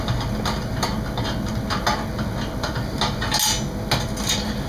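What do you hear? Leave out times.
Irregular light metallic clicks and taps from a screwdriver and fingers working the steel RF shield cage loose from an LCD monitor's power board.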